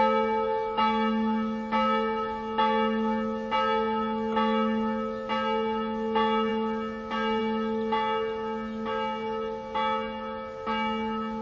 Šentjob, Koroška - Church Bell in St. Job (schuettelgrat)